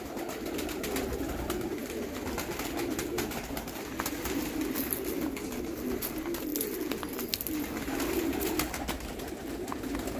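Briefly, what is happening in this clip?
A group of Baku broad-tailed pigeons cooing without a break, their calls overlapping, with scattered light clicks throughout.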